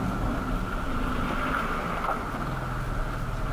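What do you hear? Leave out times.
Motorcycle engine running at low speed on a rough, broken road.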